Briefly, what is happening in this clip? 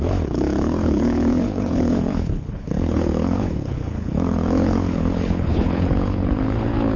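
Motocross bike's engine being ridden hard on a dirt track, its pitch climbing and falling again and again through the gears.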